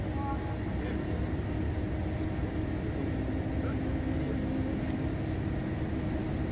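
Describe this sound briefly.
Steady low rumble of a tour bus's engine and road noise, heard from inside the passenger cabin.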